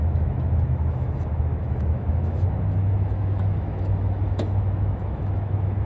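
Honda walk-behind lawn mower's small four-stroke engine running steadily. A few sharp clicks sound over it, the loudest about four seconds in, as the mower's cutting height is raised to 4 inches.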